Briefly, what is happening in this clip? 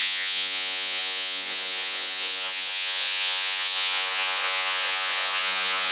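Hands swishing and splashing in a bowl of water as salmon roe is washed, with scattered small splashes.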